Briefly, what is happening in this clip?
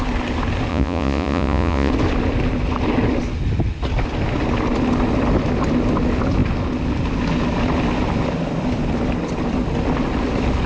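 Wind buffeting the microphone over the rumble of a mountain bike riding a dirt trail, with a steady hum running through it and a few brief drops in the noise.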